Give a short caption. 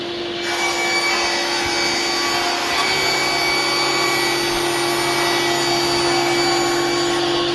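SCM SC 1 Genius sliding-table circular saw running with its dust extractor on.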